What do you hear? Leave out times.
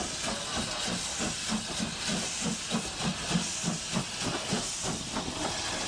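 Steam locomotives. First, a saddle-tank engine hisses loudly with escaping steam as it pulls away.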